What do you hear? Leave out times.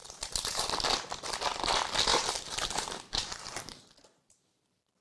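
Foil wrapper of a 2021-22 Prizm basketball hobby pack being torn open and crinkled.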